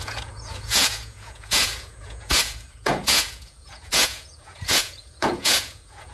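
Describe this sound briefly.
Rice being winnowed in a flat winnowing tray.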